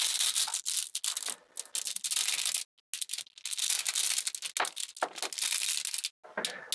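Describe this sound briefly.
Small metal magnetic balls rattling and clicking against each other as a clump is worked apart in the fingers.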